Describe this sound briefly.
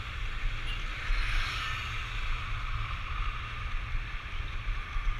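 Steady wind rush on a moving action camera's microphone.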